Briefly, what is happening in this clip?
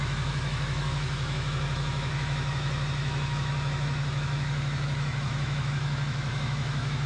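LBZ Duramax 6.6-litre V8 turbodiesel idling steadily through a straight-pipe exhaust, with an even low rumble.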